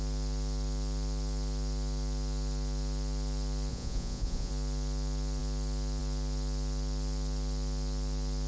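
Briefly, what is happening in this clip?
Steady electrical mains hum with a faint hiss, unchanging throughout, from the recording chain rather than any play on the court.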